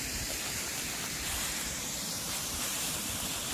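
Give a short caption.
Steady rushing hiss of a small waterfall dropping about 15 to 20 feet, with scattered faint crunches of footsteps in dry leaf litter.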